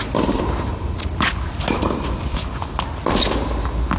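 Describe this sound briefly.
Tennis rally on a hard court.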